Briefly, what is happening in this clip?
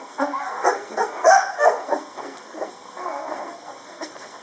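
A litter of two-week-old Drentsche Patrijshond puppies crying in many short, overlapping calls.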